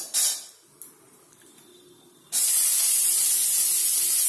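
Chopped onions dropped into hot oil in a kadai, starting to sizzle. The loud, even hiss begins suddenly a little past halfway and holds steady. It comes after two short knocks at the start.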